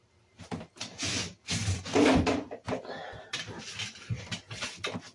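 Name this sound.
floor vent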